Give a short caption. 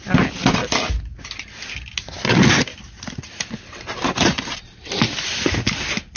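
Box cutter slitting the packing tape on a cardboard box, with irregular scrapes and sharp clicks as the blade and the box are handled.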